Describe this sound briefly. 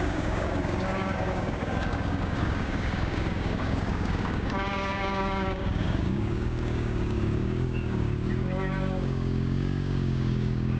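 Race convoy vehicles passing close by: car and motorcycle engines that rise and fall in pitch as they go past, over a steady loud rush of noise.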